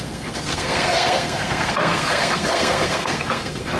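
Hands rummaging through crinkle-cut paper shred filler in a cardboard box: faint rustling in a few short bursts, with a sharp click about two seconds in and another shortly after three seconds as a plastic-wrapped item is lifted out.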